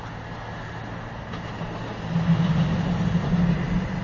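Passenger train approaching along the track, a low rumble that grows clearly louder about halfway through.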